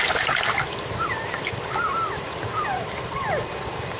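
Water splashing from paddling for about the first second, then a 5-week-old weimaraner puppy whimpering: several short, high whines that mostly slide down in pitch.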